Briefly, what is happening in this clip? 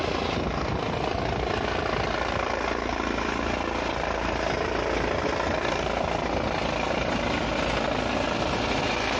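Light turbine helicopter with a shrouded fenestron tail rotor coming in to land, hovering low and setting down on the pad: loud, steady rotor and engine noise.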